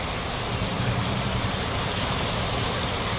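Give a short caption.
Ford Figo car driving through shallow floodwater: a steady rush and splash of water pushed aside by the wheels, over a low engine hum.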